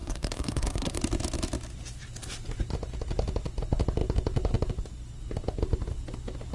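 Fingernails tapping and scratching in quick succession on a book's glossy cover, held right up against the microphone.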